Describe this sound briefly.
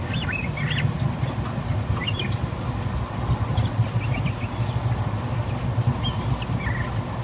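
Small birds chirping faintly outside, in quick groups of short high chirps scattered throughout, over a steady low hum.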